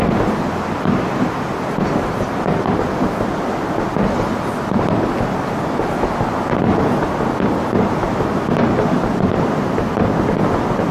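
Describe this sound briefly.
Aerial firework shells bursting in a rapid, continuous barrage, heard from about 2.5 km away.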